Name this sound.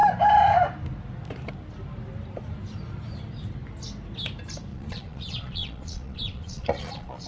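rooster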